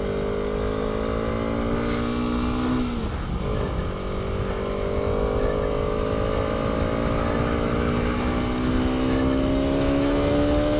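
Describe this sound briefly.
Bajaj Pulsar RS200's single-cylinder engine accelerating under way, its note climbing through a gear.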